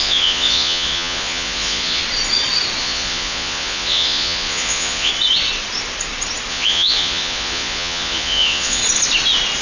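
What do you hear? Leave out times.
Many small birds chirping and trilling over a steady background hiss: short high calls and quick rattling trills, scattered and overlapping throughout.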